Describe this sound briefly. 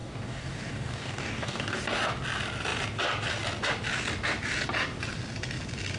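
Scissors cutting construction paper.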